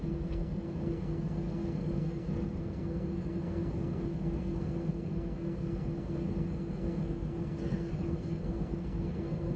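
Cabin noise of a Ryanair Boeing 737-800 taxiing: the jet engines running steadily at low thrust, a constant hum with a low rumble underneath, with no spool-up.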